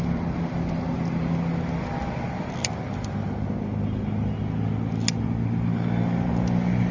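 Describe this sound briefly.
A motor vehicle engine running steadily.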